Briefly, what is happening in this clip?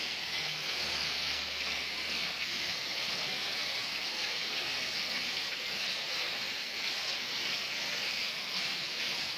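Heavy rain pouring down steadily in a downpour, with water running off a roof edge. Low rumbles come and go.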